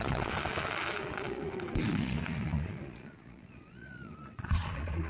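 Aerial firework shells bursting: dense crackling for the first second or so, then two sharp booms, about two seconds in and near the end.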